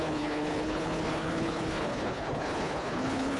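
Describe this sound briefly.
Go-kart engine running hard, heard from on board the kart.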